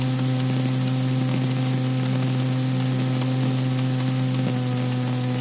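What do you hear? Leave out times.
Steady electrical mains hum with tape hiss on the blank stretch of an audio cassette recording.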